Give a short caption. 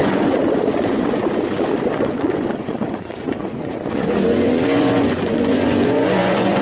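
Turbocharged Turbo S side-by-side engine revving up and down repeatedly as the machine is driven hard around a dirt track.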